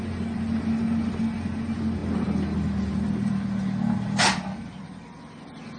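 Battery-powered shunting locomotive rolling slowly past, its electric drive giving a steady low hum that fades out about four and a half seconds in. A brief sharp hiss stands out just before the hum dies away.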